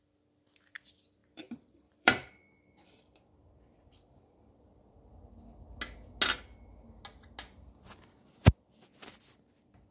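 Plastic Mitsubishi key fob shell being prised open with a small metal blade: irregular clicks and snaps as the clips give, the loudest snap about two seconds in, with handling rustle between. A sharp knock comes near the end.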